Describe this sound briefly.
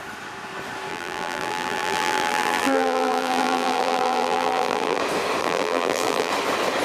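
WDM-3D diesel locomotive's multi-tone horn, an EMD-like honk, sounding as the locomotive approaches at speed.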